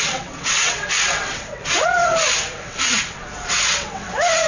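Stick broom sweeping volcanic ash on pavement: a quick, regular series of scratchy, hissing strokes. Two short high-pitched calls, rising then falling, sound about two seconds in and near the end.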